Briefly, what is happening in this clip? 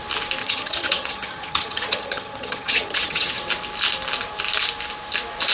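Plastic packaging crinkling and crackling in the hands, in many short, irregular crackles, as a small metal fingerboard wheel is taken out of its wrapping.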